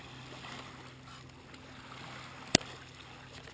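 Lake water lapping and washing around a camera sitting right at the water's surface, over a steady low hum. One sharp click a little before two and a half seconds in.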